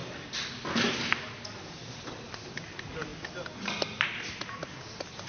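Carom billiard balls clicking sharply against each other several times, the loudest strike a little before the end, over chatter in a large hall.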